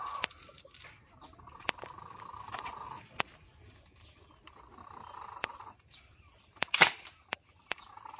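A single shot from a homemade PVC pump-action air rifle about seven seconds in: a sharp, loud burst of released air. Before it, a mid-pitched sound comes and goes three times, a second or two each time, with a few light clicks.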